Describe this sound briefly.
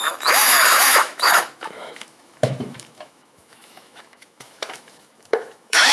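A Black & Decker cordless drill-driver whirs in short bursts, driving screws into a plastic cordless hand vacuum.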